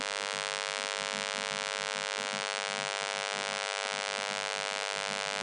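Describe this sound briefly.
Steady electrical buzz at one fixed pitch, even and unchanging.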